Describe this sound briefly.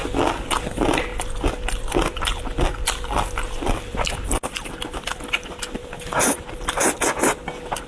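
A person chewing and biting food close to the microphone, with irregular clicks and taps of chopsticks against plates and bowls. A faint steady hum runs underneath.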